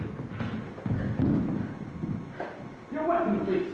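A physical struggle between two people: scuffling and knocks, with a sharp thump about one and a half seconds in, and strained grunts or a short shout near the end.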